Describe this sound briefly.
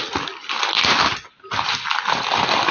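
Plastic courier mailer bag crinkling and rustling as it is handled and pulled open by hand.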